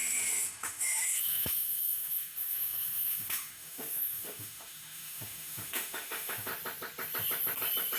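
Hand-tool work on a car body: three sharp knocks spread a couple of seconds apart, then a quick run of ticks at about eight a second, over a steady hiss.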